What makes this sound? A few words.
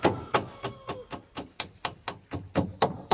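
hammer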